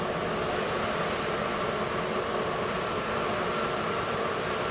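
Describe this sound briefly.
John Deere T670i combine harvester running steadily as it cuts oats: a continuous engine and machinery drone with a thin, steady whine over it.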